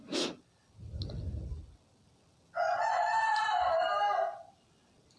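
A rooster crowing once, a single crow of about two seconds near the middle, after a couple of faint brief noises.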